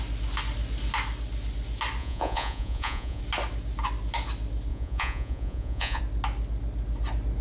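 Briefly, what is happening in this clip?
Hamburger meat cooking in a skillet.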